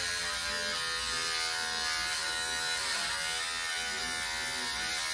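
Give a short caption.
Braun 6-in-1 electric shaver running steadily, its buzzing motor wavering slightly in pitch as it is used.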